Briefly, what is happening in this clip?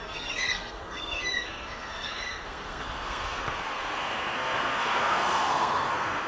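Small birds chirping in a quick run of short calls, over the steady distant roar of a Boeing 737 MAX's jet engines at takeoff power.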